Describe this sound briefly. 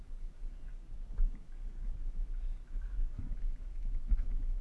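Irregular scuffs and knocks of bodies and clothing against rock as people crawl through a tight cave passage, with a low rumble from the camera being jostled and some indistinct voices.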